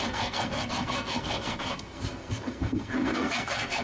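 Hand file rasping in short, quick strokes, about five a second, across a sheet-brass patchbox side plate inlet into a wooden rifle stock, taking the brass down flush with the wood. The strokes ease off about two seconds in and pick up again near the end.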